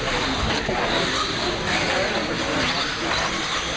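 Electric 1/10-scale 2WD RC buggies running on an indoor dirt track: a steady wash of motor and tyre noise, with faint background voices.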